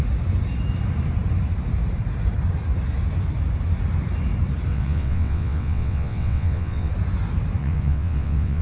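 CSX grain train of covered hopper cars rolling past, a steady low rumble of wheels on the rails.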